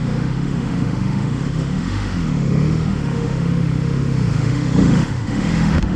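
Enduro dirt bike engines running near idle, their pitch wavering up and down, with a couple of short throttle blips in the second half.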